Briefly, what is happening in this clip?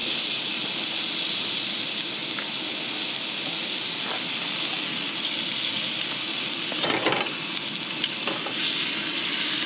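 Chicken pieces sizzling steadily in hot oil in a non-stick frying pan on an LPG camp burner.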